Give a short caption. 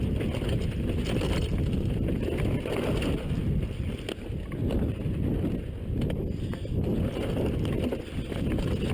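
Downhill mountain bike rattling over a rough dirt trail at speed: steady wind buffeting on the microphone with frequent knocks and clatter from the bike as it hits bumps.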